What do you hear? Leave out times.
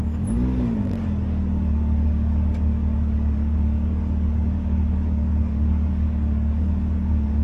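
Can-Am X3 side-by-side's turbocharged three-cylinder engine running as it drives the trail.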